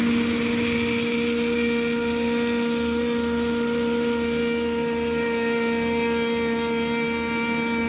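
6012 CNC router spindle milling the top face of a railroad sleeper: a steady whine with the hiss of the cutter shaving the wood, starting suddenly just after the start.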